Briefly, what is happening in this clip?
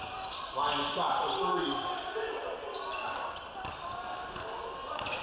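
Basketball dribbled on a hardwood gym floor during play.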